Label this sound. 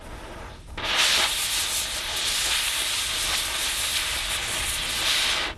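cutting torch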